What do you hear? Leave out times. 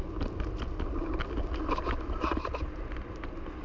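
BMX bike rolling over paving stones, heard through a handlebar-mounted action camera.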